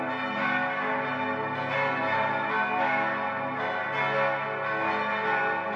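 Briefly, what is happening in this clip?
Five swinging church bells of St. Ottilien Archabbey (bells 2, 4, 5, 6 and 8, tuned a°, c♯′, e′, f♯′ and a′) ringing together in a continuous full peal. The clapper strikes overlap with no pause, over a dense, lasting hum of bell tones.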